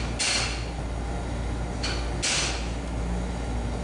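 Three sharp clacks about two seconds apart, with a few faint ticks between them, from plastic parts knocking together as a MAP sensor is worked onto the end of a PCV hose. A low steady hum runs underneath.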